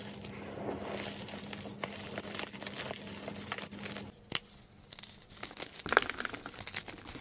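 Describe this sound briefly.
Hands squeezing and crushing blocks of gym chalk in a bowl of loose chalk powder: a dense, soft crumbling and crunching with a faint steady hum beneath.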